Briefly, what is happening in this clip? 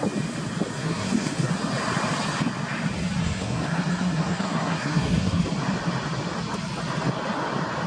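Airbus A320's two CFM56-5B turbofan engines spooling up to takeoff thrust.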